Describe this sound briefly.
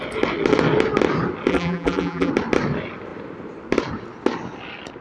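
Aerial fireworks going off.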